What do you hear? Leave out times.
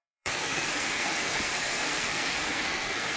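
Steady rush of water pouring over a concrete channel wall into a shallow stream.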